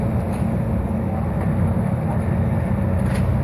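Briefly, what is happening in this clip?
Passenger train running at speed, heard from inside the carriage: a steady low rumble.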